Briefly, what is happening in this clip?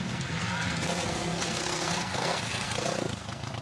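Off-road dirt bike engines running and revving, the pitch rising and falling with the throttle.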